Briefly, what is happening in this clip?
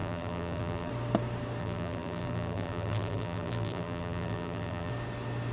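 Steady low hum of kitchen machinery, such as ventilation or refrigeration, with three sharp knocks of a chef's knife against a plastic cutting board as raw pork tenderloin is trimmed.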